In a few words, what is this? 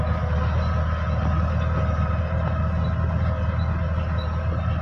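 tractor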